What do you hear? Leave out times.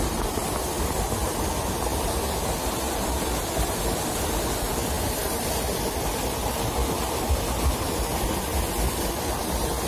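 Steady rushing hiss of a small forest stream's running water.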